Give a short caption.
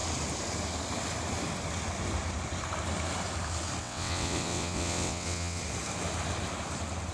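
Small waves breaking steadily on a sandy beach, heard as an even rush, with wind.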